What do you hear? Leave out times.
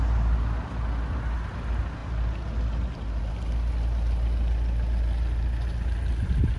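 A motor vehicle passing by.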